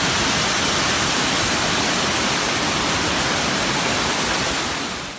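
Steady rush of waterfalls, fading out near the end.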